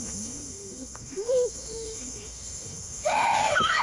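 A child's loud, high-pitched squeal or shout with sliding pitch, about three seconds in and lasting around a second. Before it there is a faint low call, rising and falling and repeating about twice a second, then a single louder call about one and a half seconds in.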